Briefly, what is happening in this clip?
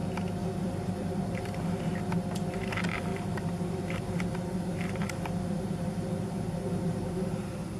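A steady low hum with a few faint, short clicks scattered through it.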